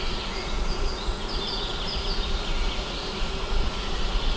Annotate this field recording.
Comana is a natural reserve habitat 30 kms outside of Bucharest, Romania.